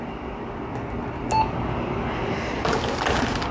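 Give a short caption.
Ink cartridges being unwrapped and fitted into a Canon inkjet printer: a run of sharp plastic clicks and knocks.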